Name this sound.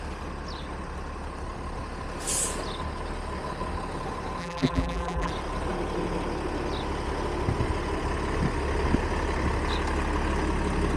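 heavy vehicle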